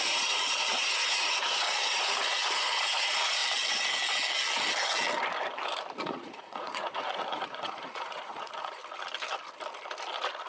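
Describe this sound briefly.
A road bike's freewheel hub buzzing steadily while coasting fast down a dirt trail, mixed with tyre noise on the dirt.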